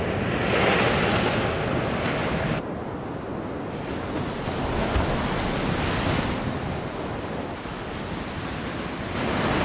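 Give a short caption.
Heavy storm surf breaking and surging against a harbour.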